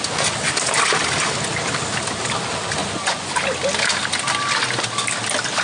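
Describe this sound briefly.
Hands splashing and sloshing water in an aluminium basin while washing raw pieces of shark, in irregular splashes and trickles.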